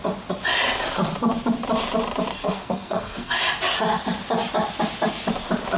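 Free laughter in a laughter-yoga session: a long run of rapid "ha-ha-ha" laughs, several pulses a second, with brief pauses between runs.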